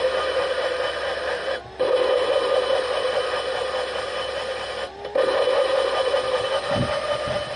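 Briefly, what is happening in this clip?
Electric drill spinning an engine valve against its seat with lapping compound.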